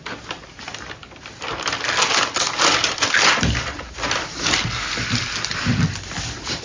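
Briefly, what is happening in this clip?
Thick plastic cover film on a diamond painting canvas crinkling and crackling as it is handled and pressed back onto the tacky adhesive by hand. It comes in bursts.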